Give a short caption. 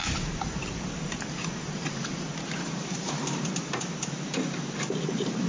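Handling of DDR4 memory modules (RDIMMs) going into a workstation's motherboard slots.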